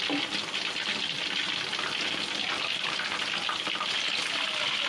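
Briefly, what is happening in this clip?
Coriander-spiced, flour-coated chicken pieces deep-frying in hot oil in an aluminium wok, making a dense, steady crackle and sizzle. A metal spatula turning the pieces adds a few light clicks.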